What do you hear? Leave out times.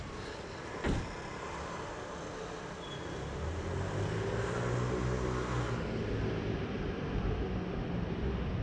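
Wind buffeting the microphone and road noise while riding along a city street.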